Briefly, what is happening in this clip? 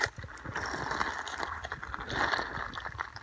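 Footsteps crunching over the stones of a creek bed, with irregular clicks of rock knocking underfoot.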